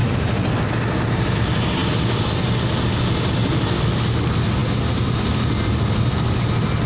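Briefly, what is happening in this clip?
Truck engine droning steadily with tyre and road noise, heard from inside the cab at highway speed.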